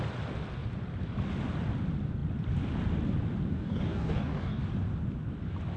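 Small waves lapping and washing onto a pebble lake shore, swelling and falling back every second or two, with wind rumbling on the microphone.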